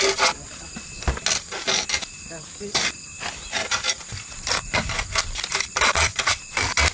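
Steady high-pitched insect chirring, with a run of irregular short scraping or knocking noises over it.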